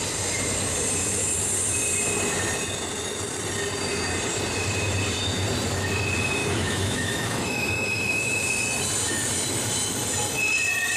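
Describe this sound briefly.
Double-stack intermodal container well cars rolling past close by, their steel wheels squealing against the rail on the curve in shifting high-pitched tones that come and go over a steady rumble.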